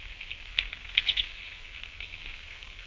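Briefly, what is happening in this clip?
A flock of Pine Siskins twittering and chattering at the feeders, a constant overlapping patter of high, quick calls.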